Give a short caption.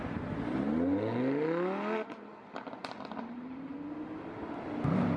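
Supercar engines revving hard through loud exhausts: the revs rise and fall again and again, with sharp pops and crackles.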